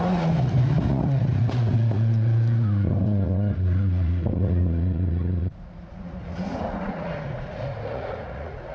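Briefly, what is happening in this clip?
Rally cars driven hard through a corner one after another, engines revving up and down through gear changes.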